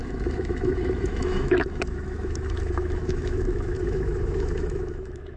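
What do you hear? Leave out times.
Steady low drone of a motorboat engine heard through the water, muffled.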